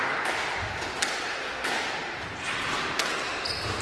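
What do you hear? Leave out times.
Squash rally: the ball repeatedly smacking off racquets and thudding against the walls and wooden floor, with sneakers squeaking on the court.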